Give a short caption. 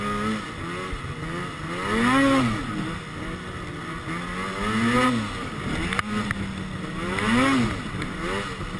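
Arctic Cat 2012 XF 800 snowmobile's two-stroke engine running through a Sno Stuff aftermarket silencer.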